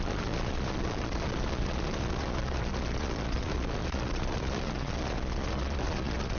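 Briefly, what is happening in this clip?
Biplane in cruise flight: its engine and the slipstream make a steady, very loud noise with no change in pitch, heard from a camera on the wing struts, with wind buffeting the microphone.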